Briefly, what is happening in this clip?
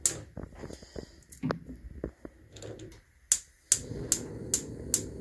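Clinks and knocks of a small stainless steel pot being handled and set on a gas stove's iron grate.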